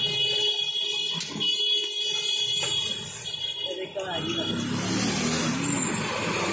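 A shrill, steady horn-like tone sounds twice, each time for about a second and a half, over voices. Then only the chatter of people goes on.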